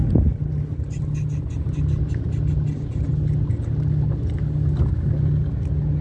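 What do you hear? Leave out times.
Outboard motor of a small fishing boat running at speed, with wind and water rushing past the hull.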